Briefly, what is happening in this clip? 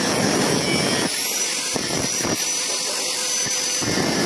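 Electric angle grinder with a cutting disc cutting through the steel inlet pipe of a motorcycle silencer: a steady high whine over a grinding noise that drops out briefly several times as the disc comes off the metal.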